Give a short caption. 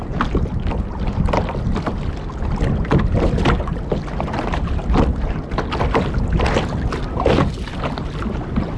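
Irregular knocks, bumps and water noise from handling gear and paddling on a fishing kayak.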